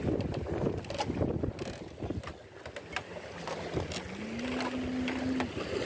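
Wind buffeting the microphone over choppy sea, with scattered clicks of a spinning rod and reel being handled. A bit past halfway, a steady hum rises in pitch for about two seconds and then breaks off.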